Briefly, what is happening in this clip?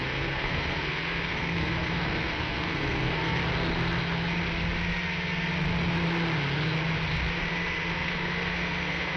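Toy quadcopter's brushed motors and propellers buzzing steadily, heard close up from its onboard camera.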